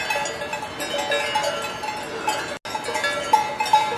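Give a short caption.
Many cowbells on grazing cattle clanking and jangling irregularly, several bells overlapping at different pitches. The sound drops out for an instant a few times.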